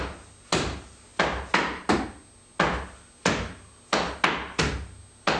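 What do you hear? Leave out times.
Dance shoes striking a wooden floor in flamenco tangos marking steps: about a dozen sharp strikes in an uneven rhythm, each ringing out briefly in the room.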